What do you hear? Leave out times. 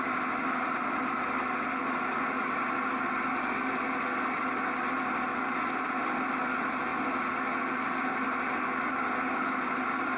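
Steady engine hum, holding one pitch and level throughout.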